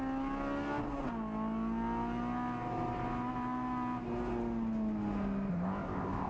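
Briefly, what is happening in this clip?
Honda Civic EG6 race car's VTEC four-cylinder engine at high revs, heard from inside the stripped cabin.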